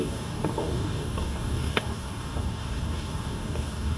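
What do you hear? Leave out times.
Choppy lake water lapping against a small boat, with wind on the microphone.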